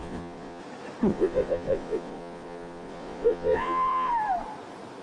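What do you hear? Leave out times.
River rapids rushing steadily and loudly. Voices call out over the water.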